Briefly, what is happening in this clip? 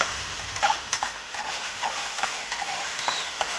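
Food frying in a nonstick pan, with a steady sizzle. A metal spatula scrapes and taps against the pan again and again as it stirs.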